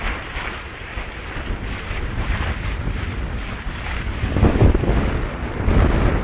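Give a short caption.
Wind buffeting the microphone over water rushing and splashing along the hull of a sailboat under sail.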